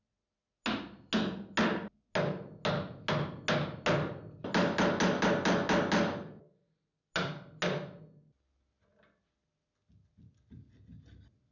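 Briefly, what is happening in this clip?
Hammer blows through a wooden block onto a rusty metal shear held in a vise, knocking its parts apart.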